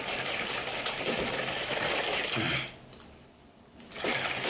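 Salt water sloshing in a capped bottle being shaken hard to dissolve the sea salt, a rapid steady churning that stops for about a second after the middle and then starts again.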